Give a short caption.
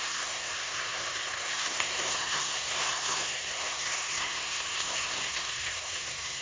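Sliced brinjal, tomato and onion sizzling in oil in a kadai while being stirred with a spatula, with a few sharp knocks of the spatula against the pan.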